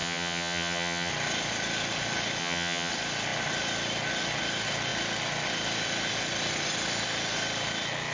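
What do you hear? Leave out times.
Toku TS 55 rock drill running steadily, hammering very rapidly into rock with a dense hiss over the top.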